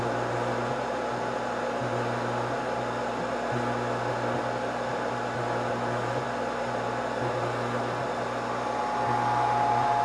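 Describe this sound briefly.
Steady rushing air from a Scotle IR360 rework station's lower hot-air heater blower and fans, running through the soak stage of a reflow profile, with a low hum underneath that cuts out and back in several times.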